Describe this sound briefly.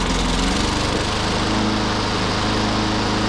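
A lawnmower's Honda-clone four-stroke engine running on choke just after it fires, its first run since the carburettor was cleaned.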